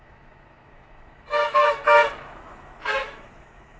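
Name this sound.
vehicle horn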